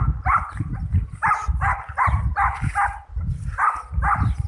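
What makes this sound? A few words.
dog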